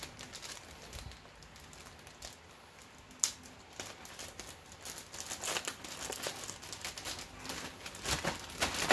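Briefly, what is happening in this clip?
Clear plastic bag of jigsaw puzzle pieces crinkling as it is handled and pulled open.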